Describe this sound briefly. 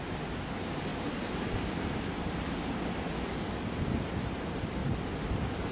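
Hurricane wind and heavy surf breaking on the beach: a loud, continuous rush of noise with a heavy low rumble.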